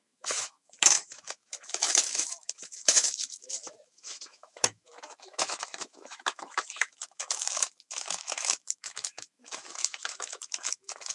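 Foil trading-card packs (2016 Donruss Optic football) crinkling and rustling in irregular bursts as they are pulled out of an opened cardboard box and handled. A couple of sharp knocks come about half a second in and about four and a half seconds in.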